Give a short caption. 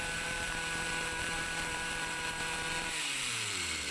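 Two small two-stroke brushcutter engines, a Kawasaki TD24 and a Mitsubishi T140, are test-run one after the other with their clutch shoes removed.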